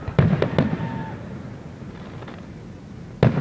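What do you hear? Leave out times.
Aerial firework shells bursting.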